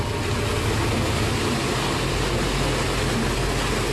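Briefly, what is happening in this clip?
Small dump truck's engine running while its bed tips and a load of sand slides out through the swung-open tailgate.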